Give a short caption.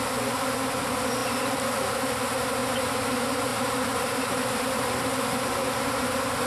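A swarm of honeybees buzzing in a dense, steady hum as masses of bees fly around and cover the front of a wooden hive.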